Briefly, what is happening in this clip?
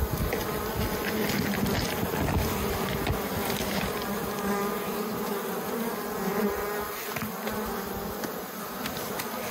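A colony of wild honeybees, taken out of its rock cavity, buzzing in a steady dense hum. A few sharp clicks and knocks cut through it.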